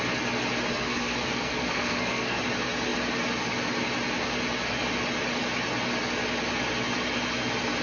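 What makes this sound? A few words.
blender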